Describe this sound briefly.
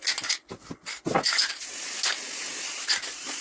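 Aerosol spray-paint can hissing as white paint is sprayed, a mostly continuous hiss broken by brief gaps and crossed by many sharp clicks.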